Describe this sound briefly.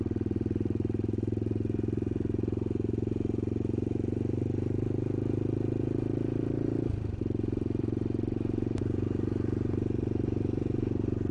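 Single-cylinder engine of a CCM Spitfire motorcycle running under way, heard from the bike's own camera.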